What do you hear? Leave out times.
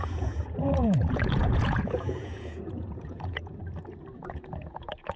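Scuba diver breathing underwater through a regulator, heard close up.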